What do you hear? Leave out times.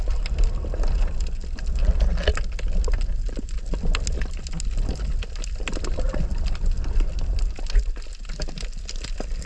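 Underwater water noise from a snorkeller's camera while swimming: muffled sloshing and rushing water.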